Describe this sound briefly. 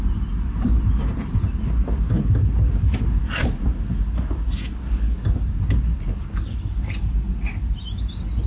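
Irregular light clicks, knocks and rustles of metal sport pedal covers being worked onto a car's clutch and brake pedals, over a low steady rumble.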